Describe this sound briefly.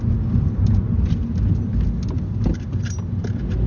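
Road noise heard inside a moving car: a steady low rumble of tyres and engine.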